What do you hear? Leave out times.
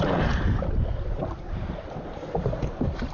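Wind rumbling on the microphone over choppy water slapping a jetski.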